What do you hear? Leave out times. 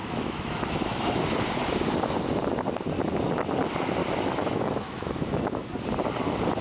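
Wind buffeting the microphone over small waves breaking and washing up a pebble beach, the wash swelling a few times.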